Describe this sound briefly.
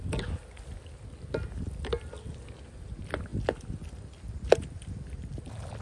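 A metal spatula clicking and scraping against a wok.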